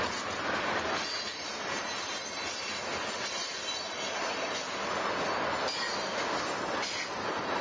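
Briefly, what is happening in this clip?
Freight train cars rolling past on the rails, a steady rumble and rush with a faint high wheel squeal and a few clanks as the cars go by.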